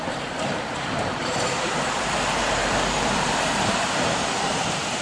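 Manx Electric Railway Ratchet Car 16, a narrow-gauge electric tramcar, running toward the listener: a steady noise of its wheels on the rails and its traction motors.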